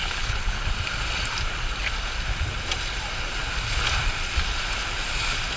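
Wind buffeting the microphone as an uneven low rumble, over a steady hiss of water around jukung outrigger sailing canoes on the sea.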